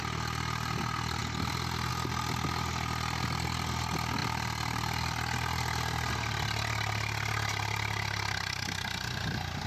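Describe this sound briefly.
Swaraj 855 FE tractor's three-cylinder diesel engine running steadily under load as it pulls a cultivator through the soil.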